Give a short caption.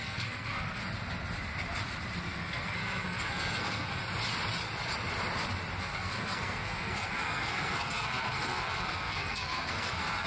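Double-stack intermodal container train's well cars rolling past close by.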